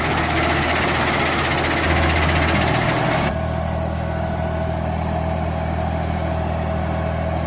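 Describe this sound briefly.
Massey Ferguson 3660 GE tractor's engine running steadily while working a towed Volentieri-Pellenc 8050 olive harvester, with the harvester's machinery running along.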